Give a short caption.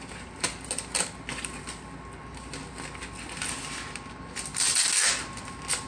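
Phone packaging being unwrapped by hand: scattered clicks, rustles and crinkles of paper and plastic wrapping.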